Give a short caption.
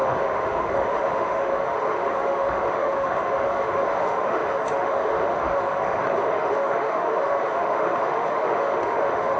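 A 2018 Rad Power Bikes RadMini electric bike cruising at a steady speed on the street: the hub motor's even whine over steady road and wind noise.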